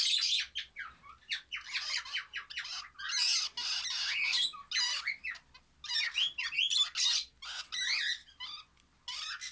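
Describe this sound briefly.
Lovebird chicks giving rapid, squeaky begging calls, almost without a break, while being hand-fed formula from a syringe.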